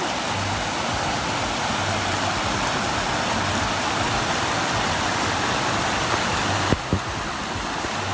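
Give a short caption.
Small waterfall cascades spilling into a rock pool: a steady rush of running water.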